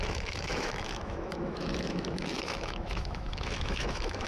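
Plastic soft-bait packet crinkling and rustling as it is handled and stuffed into a fabric tackle bag, with many small irregular crackles throughout.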